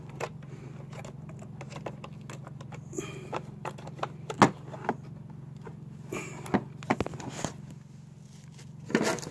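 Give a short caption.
Scattered clicks and knocks of a plastic fuel pump module and its parts being handled and fitted together on a plastic toolbox lid, over a steady low hum.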